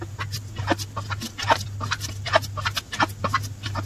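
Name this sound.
sight press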